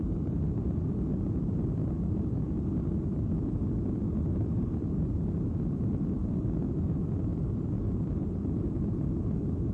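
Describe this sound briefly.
Boeing 737-800's CFM56-7B turbofan engines at takeoff power during the takeoff roll, heard from inside the cabin as a loud, steady, low rumble mixed with runway noise.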